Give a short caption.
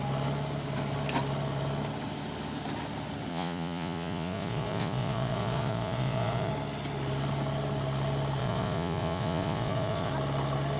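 JCB 3DX backhoe loader's diesel engine running steadily while the backhoe loads mud into a truck; its steady note dips and comes back a few times. A few short, sharp knocks sound over it.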